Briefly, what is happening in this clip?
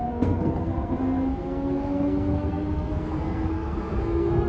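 Odakyu 1000 series electric train heard from inside the car as it picks up speed.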